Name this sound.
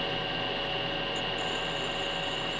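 lathe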